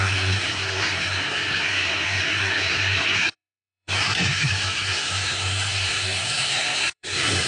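Hot oil sizzling in a large aluminium pot as spices are added and stirred with a metal ladle: a steady hiss with a low hum underneath. It breaks off into silence briefly about three and a half seconds in and again near the end.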